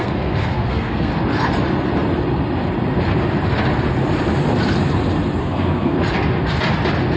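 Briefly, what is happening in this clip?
Freight train of open-top wagons rolling past close to the track: a steady rumble of wheels on rail, with repeated clicks and clacks as the wheels cross the rail joints.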